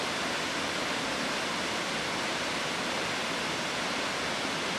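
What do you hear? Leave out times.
Steady, unbroken rush of water from a waterfall cascading over rocks.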